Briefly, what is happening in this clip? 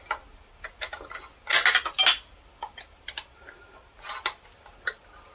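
Small metallic clicks and ticks as the bar and chain of an Echo CS-4310SX chainsaw are handled and the chain is tensioned with a small tool, with a few louder knocks scattered through.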